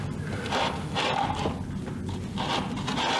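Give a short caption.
Rubber-tyred steel return rollers for a Nashorn tank destroyer being handled and shifted on a wooden workbench: irregular knocks, scrapes and rubbing, with a few sharper knocks.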